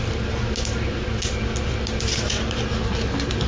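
Trading cards being handled on a tabletop: a scattering of light clicks and snaps as cards are flipped and slid, the sharpest about one and a half seconds in.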